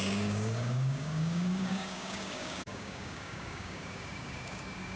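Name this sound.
car engine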